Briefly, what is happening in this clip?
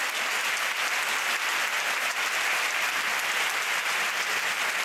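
Audience applauding steadily at the close of a concert band performance.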